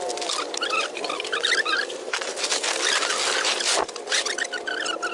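Large plastic tarpaulin rustling and crackling as it is lifted and spread out, with a sharp knock about three and a half seconds in.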